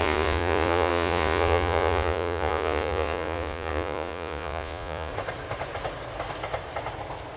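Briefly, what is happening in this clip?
Kumoya 443 series electric inspection train running past, its wheels clacking over the rail joints.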